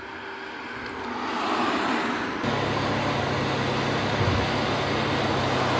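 Toyota Corolla sedan driving up, its tyre and engine noise growing louder as it approaches. About two seconds in, the sound changes suddenly to a steady low engine hum over road noise.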